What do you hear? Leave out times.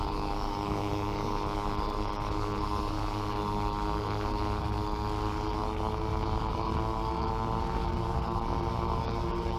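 Gyrocopter's engine and propeller running hard through the takeoff roll.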